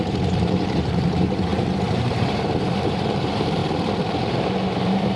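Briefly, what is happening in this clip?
Multi-engine modified pulling tractor running: a steady, loud engine note.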